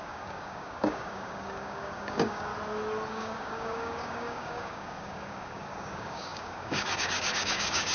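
Hand sanding of the kayak's plastic hull, done to scuff it so spray paint will stick: fast, even back-and-forth scratching strokes that start about six and a half seconds in. Two light knocks come before it.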